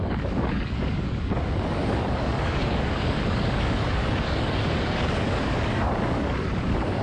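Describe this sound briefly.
Heavy wind buffeting the microphone of a hood-mounted camera on a Porsche Boxster driven hard through an autocross course, with the car's engine and tyre noise mixed underneath.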